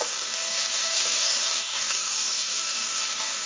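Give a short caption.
Rohu fish steaks sizzling as they shallow-fry in hot oil in a pan, a steady hiss.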